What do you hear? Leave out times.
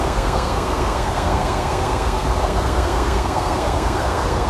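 Steady low outdoor rumble, of the kind distant road traffic makes.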